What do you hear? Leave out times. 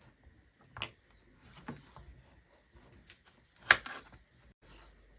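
Knife cutting capsicum (bell pepper): irregular taps and knocks of the blade.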